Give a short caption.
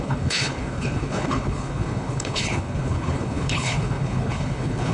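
Metal spoon and fork clinking against plates now and then.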